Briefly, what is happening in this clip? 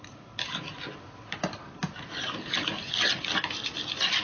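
Metal spoons clinking against each other and the rim of a mixing bowl while chili paste is scraped off and stirred into a soy-sauce mixture. Sharp taps come again and again, with longer stretches of scraping and stirring.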